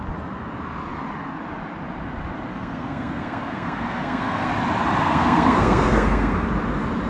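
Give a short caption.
Road vehicles passing close by.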